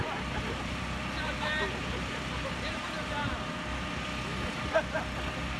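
Electric air blower of an inflatable jousting arena running with a steady low drone and faint hum, with brief laughter and a few words over it.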